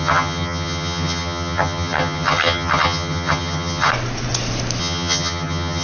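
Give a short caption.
Fingers pressing and smoothing a sheet of polymer clay onto a clay piece on patty paper, giving scattered light rustles and soft clicks over a steady low hum.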